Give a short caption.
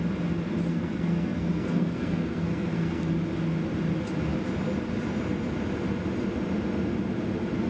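Cabin noise of a Boeing 737-800 taxiing: the steady drone of its CFM56 jet engines at taxi power.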